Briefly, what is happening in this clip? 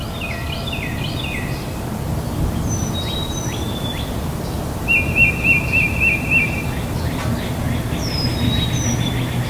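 Birdsong over steady outdoor background noise.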